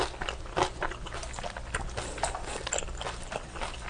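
Close-miked chewing of a mouthful of spicy braised pork rib stew: wet, irregular mouth clicks and crackles, several a second.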